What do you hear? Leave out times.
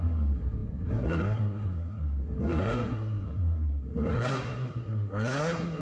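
BMW 318iS E30's four-cylinder engine revved in repeated short blips and settling to idle, through the original rear muffler.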